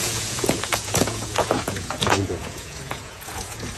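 A handful of separate sharp knocks and patters, the loudest about a second in and just after two seconds, as fruit drops from a shaken green thorn tree onto the ground among feeding elephants. A faint low hum lies under them.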